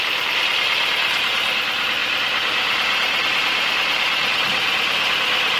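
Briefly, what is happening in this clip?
Nissan QG18DE 1.8-litre inline-four petrol engine idling, heard up close in the engine bay.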